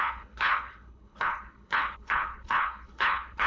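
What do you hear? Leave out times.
Small kitchen knife slicing mushrooms on a cutting board.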